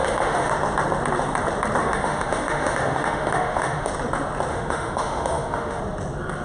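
Scattered hand clapping from a small crowd of spectators, several claps a second, thinning out and dying away about five to six seconds in, over a steady low background hum.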